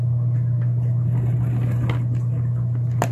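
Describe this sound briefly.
Plastic fish-shipping bag full of water crinkling and squishing as it is handled.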